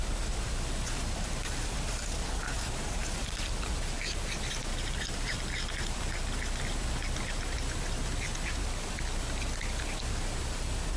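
Raccoon chewing an apple: faint, irregular runs of crunching, smacking clicks of munching.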